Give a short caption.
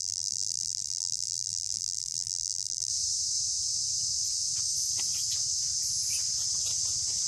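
Steady, high-pitched drone of insects in the forest, with faint, scattered bird chirps and a few brief clicks.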